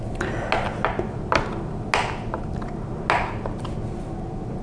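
Kitchen knife cutting a block of tofu into small cubes, the blade coming down on the cutting board in about six irregular, sharp taps.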